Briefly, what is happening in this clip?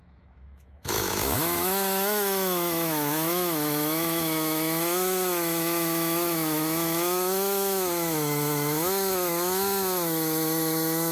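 Gas chainsaw at full throttle ripping lengthwise through an apple log on a rail-guided milling jig.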